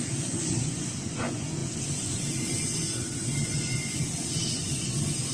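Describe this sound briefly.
Rizo 6-axis CNC deburring machine running, its spindle and deburring tool working along the edges of a metal casting: a steady mechanical hum with a high hiss.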